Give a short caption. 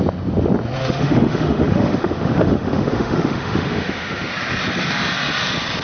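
Off-road 4x4 engine running hard up a dirt slope, with crackling of gravel and dirt under the tyres.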